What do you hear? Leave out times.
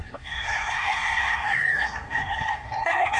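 Gamefowl roosters crowing, about five long crows one after another with other birds clucking underneath.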